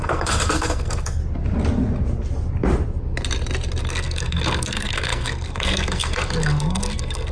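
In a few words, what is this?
whipped cream can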